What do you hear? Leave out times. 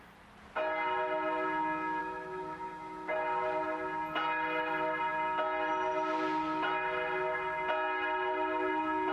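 A single swinging church bell.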